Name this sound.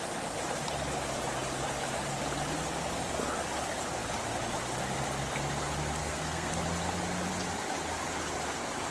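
stream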